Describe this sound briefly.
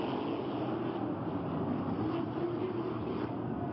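Several sprint car engines running hard on a dirt oval, their pitch rising and falling as the cars pass.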